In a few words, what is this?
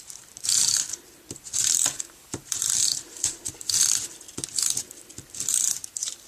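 tape runner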